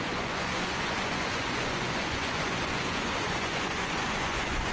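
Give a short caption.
River whitewater rapids rushing steadily, a dense even roar of churning water.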